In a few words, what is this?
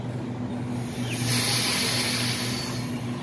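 electric train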